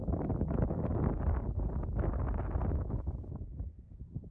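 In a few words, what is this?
golf swing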